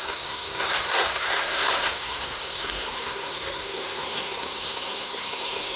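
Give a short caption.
Onion and tomato frying in oil in an aluminium pot, a steady sizzle, with a metal ladle now and then clanking and scraping against the pot as it is stirred.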